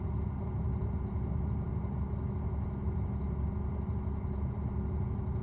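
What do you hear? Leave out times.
Caterpillar C13 ACERT diesel engine of a city bus, heard from inside the rear of the bus, running steadily at low speed.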